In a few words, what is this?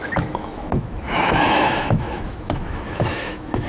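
footsteps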